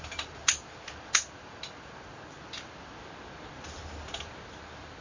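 Hurricane lanterns being handled: a string of sharp, irregular clicks and clinks as the metal wick knob and fittings are worked, the loudest two about a second and a second in, with a low knock of handling now and then.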